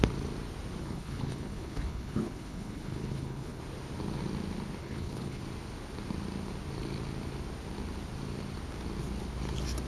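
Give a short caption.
Domestic cat purring steadily and closely, a continuous low rumble, with a few sharp clicks along the way.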